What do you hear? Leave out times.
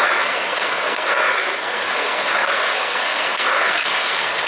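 Tsunami floodwater rushing along a narrow street.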